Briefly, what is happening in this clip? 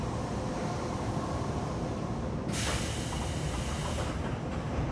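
Electric commuter train running, heard from aboard: a steady rumble of wheels on rail.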